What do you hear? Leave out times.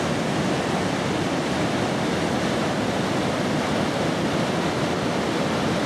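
Whitewater river rapids rushing steadily below.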